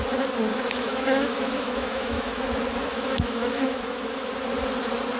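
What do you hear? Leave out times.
A colony of honeybees buzzing in a steady hum around an opened hive, the bees growing irate at the disturbance. A few short knocks sound over the hum.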